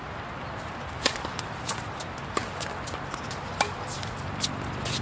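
Tennis ball being struck during a rally: a few sharp racket-on-ball pops spaced under a second to about a second apart, the first the loudest, over a steady background murmur.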